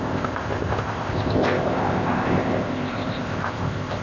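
Outdoor background of wind on the microphone over a steady low hum, with faint crunching footsteps on gravel as the camera moves.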